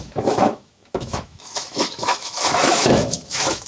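Cardboard product box being opened by hand, with card scraping and sliding and a soft thump at the start. After a brief pause about a second in, the handling noise resumes as a plastic-wrapped stainless steel tumbler is slid out of the box.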